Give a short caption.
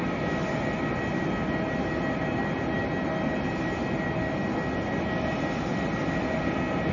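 Airbus A320-family airliner's jet engines running at low taxi thrust as it turns on the runway: a steady whine over a broad, even rumble that barely changes.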